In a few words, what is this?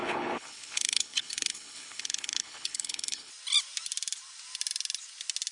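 hammer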